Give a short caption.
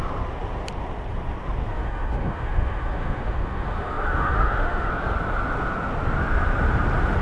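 Wind rushing over the microphone and tyres rolling on asphalt as a Trottibike scooter moves along at speed.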